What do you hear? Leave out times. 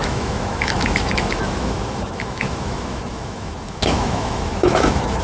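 Light plastic clicks of a liquid foundation bottle's pump being pressed to dispense onto the back of a hand: a run of quick small ticks.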